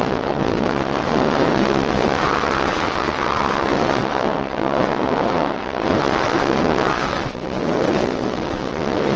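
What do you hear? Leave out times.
Wind buffeting the camera's microphone during a fast ski descent.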